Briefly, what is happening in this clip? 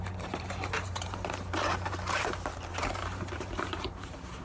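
Crinkling and tearing of packaging as a Pokémon card booster box and its foil packs are opened: a run of irregular crackles and rips over a low steady hum.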